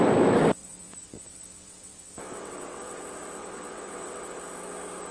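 A pack of racing stock cars' engines running hard, cut off abruptly under half a second in by the end of the recording. After a click and a short near-silent gap, there is the faint steady hiss and hum of blank videotape.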